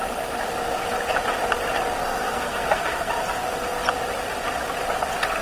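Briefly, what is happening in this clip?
Underwater ambience on a lake bottom, picked up by a camera in its waterproof housing. A steady hum with a thin tone that comes and goes, dotted with scattered light clicks.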